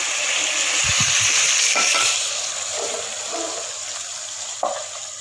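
Hot sauce sizzling in a nonstick wok just lifted off the heat, the sizzle loud for about two seconds and then dying away, while a wooden spatula scrapes chilli chicken out into a bowl. A sharp knock about four and a half seconds in as the spatula strikes the pan.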